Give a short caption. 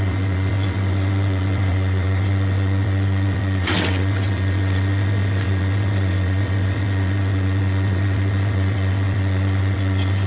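A steady low electrical hum runs throughout without change.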